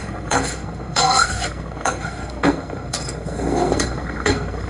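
Steel spatula scraping and knocking against a metal kadai as a hot spiced tempering is scraped out into a pressure cooker of sambar base: about seven sharp scrapes, one every half second or so, with some sizzling.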